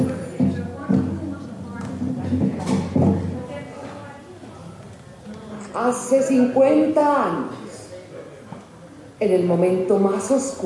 Plaça de Gran Canaria, Bolulla, Alicante, Espagne - Bolulla - Espagne - Cinéma en plein air
Bolulla - Province d'Alicante - Espagne
Cinéma en plein air
Ambiance 1
ZOOM F3 + AKG 451B
Alacant / Alicante, Comunitat Valenciana, España, 15 July 2022, 21:45